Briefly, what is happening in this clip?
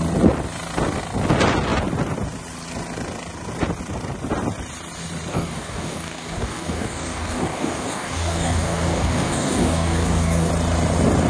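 Helicopter turbine engine and rotor running.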